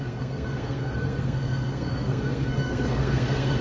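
Steady low mechanical hum with a faint high whine over it, growing slightly louder over the few seconds.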